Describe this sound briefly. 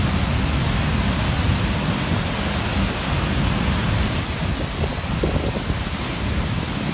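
Dam spillway discharging floodwater with all its shutters open.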